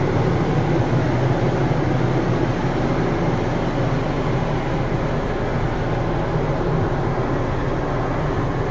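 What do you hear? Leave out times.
Automatic car wash working over the car, heard from inside the cabin: water jets pounding on the windshield and body, and rotating brushes scrubbing, as one steady loud rush.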